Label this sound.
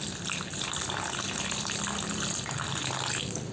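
pouring water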